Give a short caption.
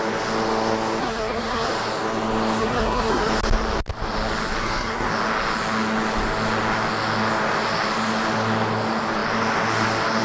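Grob G120TP's Rolls-Royce 250 turboprop engine and propeller running steadily at low power while the aeroplane taxis: an even propeller drone with turbine hiss.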